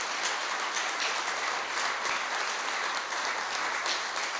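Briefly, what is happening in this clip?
Audience applauding steadily, the clapping starting all at once.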